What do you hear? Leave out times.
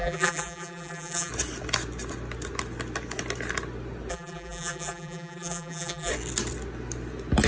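Irregular clicks, taps and scratching of things being handled around a hair-dye mixing bowl at a tabletop, over a steady low hum.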